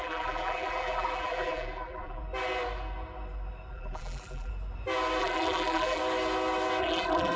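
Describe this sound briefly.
Diesel freight locomotive air horn blowing for a grade crossing.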